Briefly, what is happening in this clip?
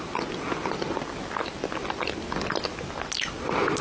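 A person chewing crunchy food close to the microphone.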